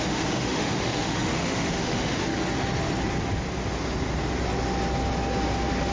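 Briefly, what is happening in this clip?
Steady drone of a running aircraft turbine: a constant high whine over a low rumble, holding steady without rising or falling.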